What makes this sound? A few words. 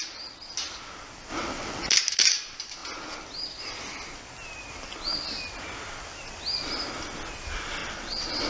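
airsoft pistol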